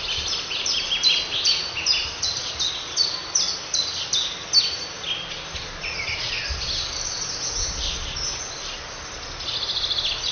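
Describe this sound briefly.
Dense chorus of many songbirds singing at once, with quick chirps and trills overlapping, and a low rumble underneath.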